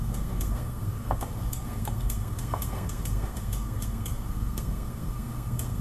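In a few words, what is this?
computer mouse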